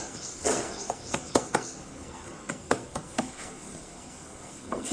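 Hand patting and pressing a floured ball of dough flat on a wooden rolling board: soft pats and rubs with a few sharp taps and knocks scattered irregularly through it.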